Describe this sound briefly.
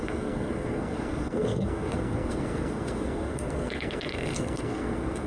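Thin kinako (roasted soybean flour) cookies made with potato starch being snapped and broken apart by hand: scattered small crisp snaps and crackles.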